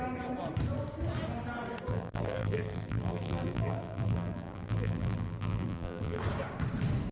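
Basketballs bouncing on a hardwood gym floor in irregular thumps, with voices talking over them.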